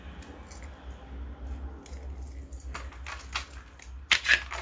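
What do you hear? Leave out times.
TOPS MSK fixed-blade knife drawn from its moulded plastic sheath: a run of plastic clicks and scrapes.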